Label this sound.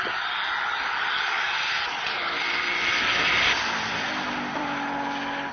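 car engine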